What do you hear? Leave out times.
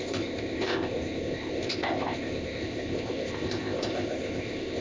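Metal ladle clanking against a wok and ceramic bowls as stir-fried vegetables and soup are ladled into bowls of tanmen noodles, a handful of sharp clanks and short clatters. Under it runs a steady kitchen hum.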